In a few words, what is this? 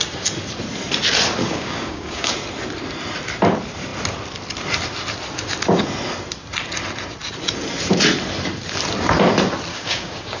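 handling noise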